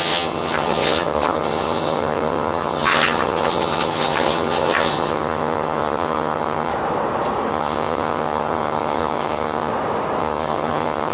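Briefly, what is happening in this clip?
Plastic shrink wrap crinkling and a cardboard box being handled.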